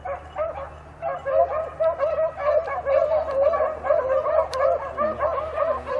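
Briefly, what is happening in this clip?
A pack of beagles baying in chorus on a rabbit's track, several hounds calling over one another without a break: the sound of the dogs running the rabbit.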